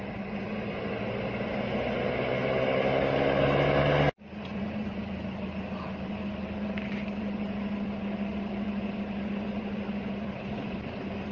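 A minivan's engine and tyres approaching, rising in pitch and loudness, then cut off abruptly about four seconds in. A steady engine hum follows.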